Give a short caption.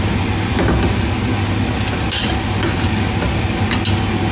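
Chicken tikka sauce sizzling in a steel pot while it is stirred with a metal ladle, with scattered clinks of the ladle against the pot. The sound jumps abruptly in level several times between takes.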